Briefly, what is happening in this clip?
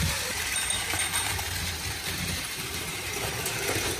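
Battery-powered plastic toy trains running on plastic track: steady whirring of their small motors with plastic rattling and a few clicks.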